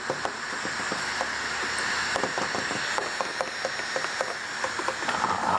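Electric heat gun running with a steady blowing hiss, heating the film edges, with many small scattered clicks and ticks from the squeegee working over the film.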